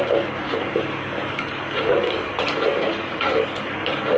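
Spoon stirring thick masala gravy in a clay pot, with irregular taps and scrapes of the spoon against the pot's clay sides.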